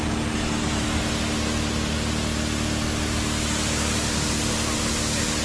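Pressure washer running steadily, its motor humming under the loud hiss of the water jet spraying against a boat hull.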